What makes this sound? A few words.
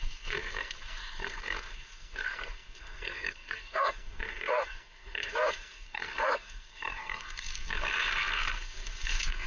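hog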